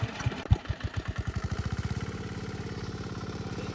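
Small engine-driven water pump starting up: its firing is uneven at first, quickens over the first two seconds, then settles into steady running as it pumps water out of the pond.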